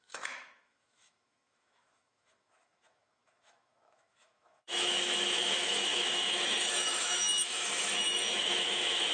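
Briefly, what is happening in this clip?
Electric woodworking power tool running at a constant speed: a steady whine over a loud hiss.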